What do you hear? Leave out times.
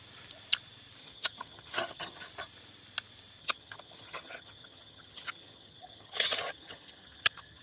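Close chewing and lip-smacking of someone eating ripe yellow mango, coming in short sharp bursts, over a steady high-pitched insect chorus.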